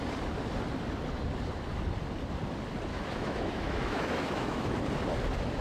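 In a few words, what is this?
ocean waves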